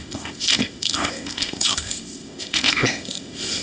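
A person chewing a mouthful of stir-fried rice noodles with shrimp and vegetables close to the microphone: irregular short, wet mouth clicks and smacks, the loudest just under two seconds in.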